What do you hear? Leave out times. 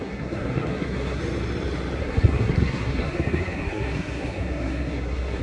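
Steady rumble of outdoor road traffic.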